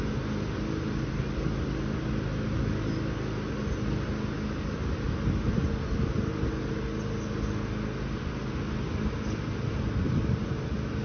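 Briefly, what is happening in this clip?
Lawn mower engine running steadily at constant speed, with faint bird chirps now and then.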